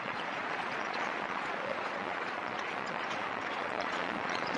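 Tennis crowd applauding, a steady even wash of clapping heard through the television broadcast.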